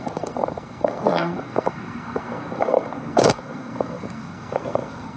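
Handling noise from a phone being moved and repositioned: scattered small knocks and rubs, with one sharp click about three and a half seconds in.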